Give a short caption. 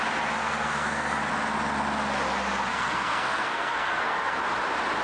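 Jet airliner engines at close range.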